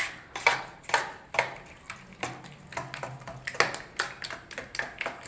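Metal spoon beating curd in a stainless steel bowl: quick, irregular clinks and scrapes of spoon on steel, about three a second.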